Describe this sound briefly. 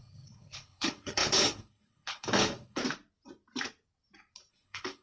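Plastic clicks, snaps and knocks of a flathead screwdriver prying the top cover of an Imusa air fryer loose from its clips, coming irregularly.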